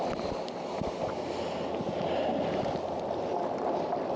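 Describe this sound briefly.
Small waves lapping and sloshing against a kayak hull, a steady wash of water noise, with a few scattered light knocks and clicks.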